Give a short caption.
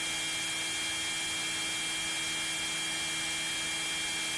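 Radio-controlled scale model helicopter's motor and drivetrain running in flight, heard from inside the fuselage: a loud, steady high whine over a hiss.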